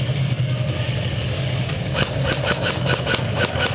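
Airsoft electric gun firing full-auto: a rapid, even run of sharp clicks, about seven a second, starting about halfway through. Under it runs a steady low hum.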